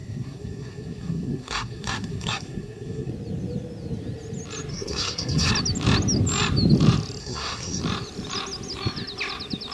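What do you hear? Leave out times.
Open-air moorland sound: small birds singing in quick, high, repeated trills.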